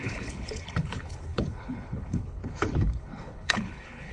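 Boat drifting on open water: a low rumble of water against the hull and wind, with a few light knocks and clicks on board.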